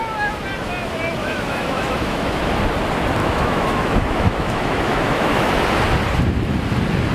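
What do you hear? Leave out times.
Surf washing up on a sandy beach, with wind buffeting the microphone.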